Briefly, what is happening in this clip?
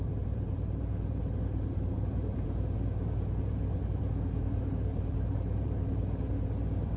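Semi truck's diesel engine running steadily at cruise with tyre and road noise, heard from inside the cab; a continuous low hum with no change in pitch.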